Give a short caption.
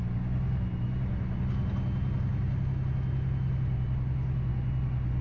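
The Cummins ISX diesel engine of a Kenworth W900L semi truck, running steadily as a deep, even drone heard from inside the cab.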